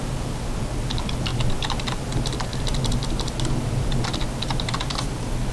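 Computer keyboard being typed on, in two quick runs of keystrokes, the first about a second in and the second near the end, as one word is deleted and another typed in.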